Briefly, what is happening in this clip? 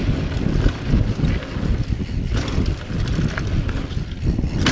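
Mountain bike descending a dirt singletrack: wind buffeting the camera microphone over the rumble of tyres on the trail, with occasional sharp knocks from the bike over bumps.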